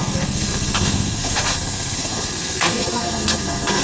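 Chowmein noodles stir-frying in a large wok: a continuous sizzle with a low steady rumble beneath, broken by about seven sharp clanks of metal utensils striking the wok and cooking pot, the loudest about two and a half seconds in.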